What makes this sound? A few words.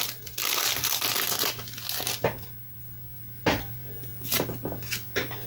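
foil wrapper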